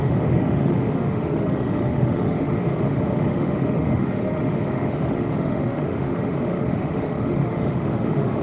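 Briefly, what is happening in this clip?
Steady road and engine noise of a car cruising on a highway, heard from inside the cabin.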